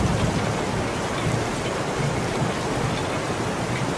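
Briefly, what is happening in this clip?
Heavy rain falling steadily on stone paving and leaves, a dense, even hiss of drops.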